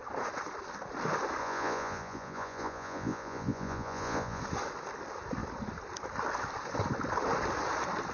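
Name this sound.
water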